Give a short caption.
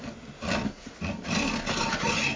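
Hacksaw cutting through antler.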